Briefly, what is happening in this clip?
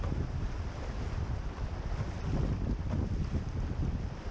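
Fast river water rushing through riffles and small whitewater rapids around a canoe, with wind buffeting the microphone.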